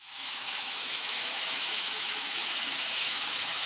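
Hot onion-and-spice masala in a heavy kadai sizzling as pressure-cooked pork and raw plantain are tipped in and stirred: a steady, even hiss.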